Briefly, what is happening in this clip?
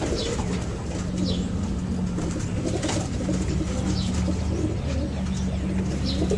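Domestic pigeons cooing in a loft: a low, steady cooing.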